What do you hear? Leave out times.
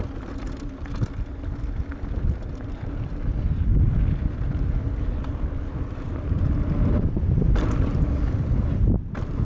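Mountain bike riding fast down a dirt trail: a steady rumble of tyres on dirt and air rushing over the microphone, with the bike rattling and knocking over bumps.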